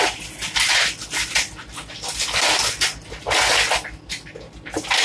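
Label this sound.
spoon scraping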